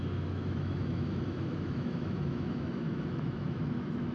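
Inside a moving car: steady low rumble of the engine and road noise as the car drives along.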